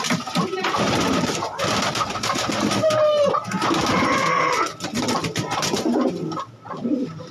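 A flock of Rajasthani bajra pigeons cooing, with sharp wing flaps and clatter through the first part as a bird flies up the wall.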